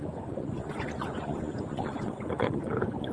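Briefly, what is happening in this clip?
Small waves lapping and washing against the rocks of a seawall, a steady watery wash.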